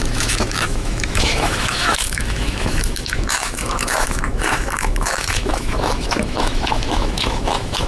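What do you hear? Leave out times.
Close crackling and crunching of large prawns' shells being cracked and peeled apart by gloved hands, mixed with wet chewing: many sharp clicks with no steady rhythm.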